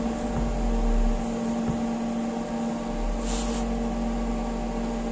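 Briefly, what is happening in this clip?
Steady electrical hum from a Hewlett Packard 6624A bench DC power supply delivering about 0.73 A at 22 V: one strong low tone with many fainter tones above it and a light hiss.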